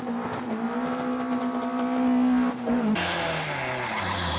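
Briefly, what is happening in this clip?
Rally car engines at full throttle, one car after another, each note climbing as it revs and dropping sharply at gear changes and braking.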